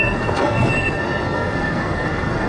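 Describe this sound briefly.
Fuzhou Metro Line 4 B-type train standing at a platform: a steady hum with a thin high whine from its running equipment.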